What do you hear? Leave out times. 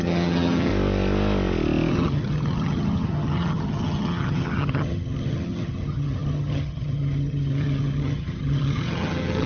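Dirt bike engine being ridden on a trail, its pitch rising and falling again and again as the throttle is opened and closed.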